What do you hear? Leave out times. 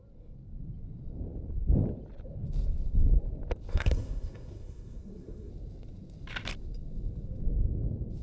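Wind rushing over the jumper's body-worn camera microphone during a rope jump's fall and swing.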